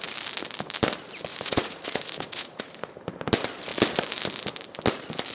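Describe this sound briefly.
Fireworks and firecrackers going off in a dense barrage: many sharp bangs and crackles overlapping without a break.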